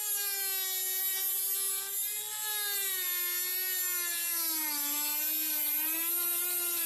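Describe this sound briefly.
Cordless Dremel rotary tool with a cut-off disc cutting through a plastic fender flare.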